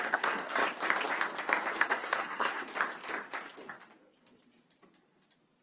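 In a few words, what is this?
audience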